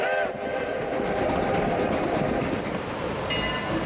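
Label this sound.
steam train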